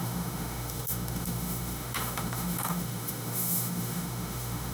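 Steady low electrical hum, with a sharp click about a second in and a few softer clicks and rustles a little later, as a tobacco pipe is handled and puffed.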